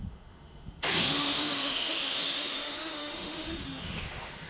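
Electric XTM RC drag car launching from a standstill about a second in: a sudden, loud motor whine with tyre noise that slowly fades as the car runs away. It is running on a 6S LiPo pack that turns out swollen and hot, which the owner blames for a lack of power.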